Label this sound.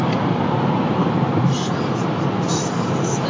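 car interior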